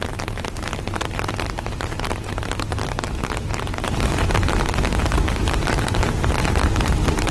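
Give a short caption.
Rain falling steadily on an umbrella, with dense drops ticking close to the microphone.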